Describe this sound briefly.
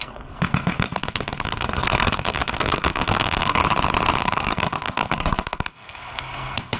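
A line of water-cooled Vickers machine guns firing together in long, steady bursts of rapid fire.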